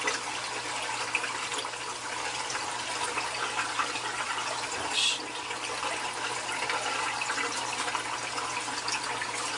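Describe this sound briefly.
Steady rushing of water flowing down an algae turf scrubber screen and splashing into the reef tank's sump, with a low steady hum underneath.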